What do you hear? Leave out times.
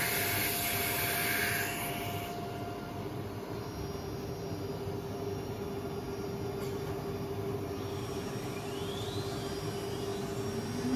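Hiteco 11 kW water-cooled CNC router spindle running with a steady high whine.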